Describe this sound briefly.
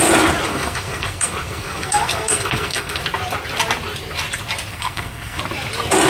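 Alaskan Malamute eating dry kibble: scattered crunches and clicks as it takes the pieces from a stainless steel bowl and from a hand.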